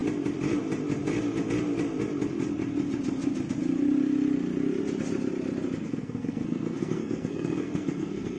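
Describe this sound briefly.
Loud, modified Yamaha RX135 single-cylinder two-stroke engine running and being revved, its pitch swooping up and down again and again as the motorcycle gets under way.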